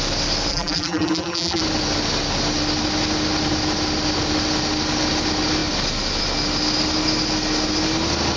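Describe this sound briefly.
Volvo B7LA articulated bus heard from inside while under way: its rear-mounted 7-litre six-cylinder diesel and drivetrain run with a steady drone over road rumble.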